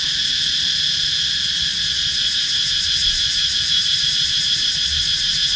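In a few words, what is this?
cicadas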